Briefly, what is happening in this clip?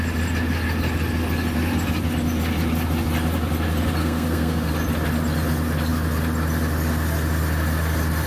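Heavy diesel engine of earthmoving machinery running steadily under load.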